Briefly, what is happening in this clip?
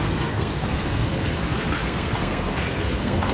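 Steady rush of water from waterfalls and splashing fountain jets.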